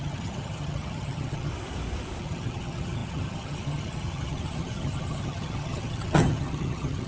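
Low steady rumble of a vehicle running, with one sharp thump near the end.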